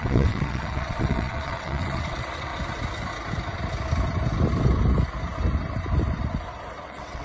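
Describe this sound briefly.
Wind buffeting the microphone in irregular gusts, over a steady background hum with a few held whining tones.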